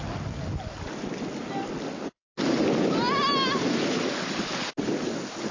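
Sea surf breaking over rocks and washing into a natural sea-water rock pool, with wind buffeting the microphone. The sound cuts out briefly twice; after the first cut, a little over one and a half seconds in, the rush of water is louder and a short wavering cry is heard.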